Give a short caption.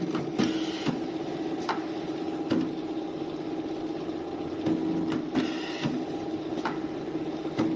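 Hydraulic two-head paper corner-rounding machine running: a steady motor and pump hum, with repeated clicks and short hisses of compressed air at irregular intervals as its pneumatic and cutting heads work.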